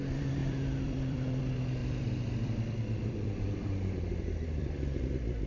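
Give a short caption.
Motorcycle engine running while ridden.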